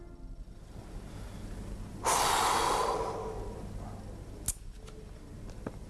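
A man heaves a loud sigh about one and a half seconds in, a sudden rush of breath that fades over about a second, followed by a couple of faint clicks.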